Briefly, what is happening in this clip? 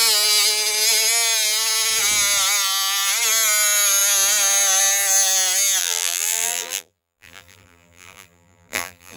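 Milwaukee M12 cordless cut-off tool cutting through a plastic underbody panel, its motor whining and dipping in pitch as the wheel bites. It runs in two long cuts with a short stop between them.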